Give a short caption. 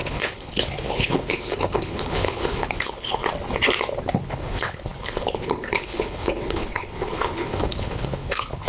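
Close-miked biting, crunching and chewing of a frozen strawberry ice pop and creamy strawberry desserts, with many short, sharp mouth clicks.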